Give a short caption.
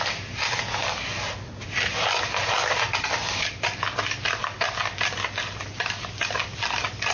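Soft butter worked with a silicone spatula in a glass bowl: sticky squelches and scrapes.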